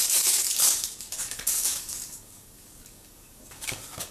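Packaging crinkling and rustling as it is handled, fading out about halfway through, followed by two light clicks near the end.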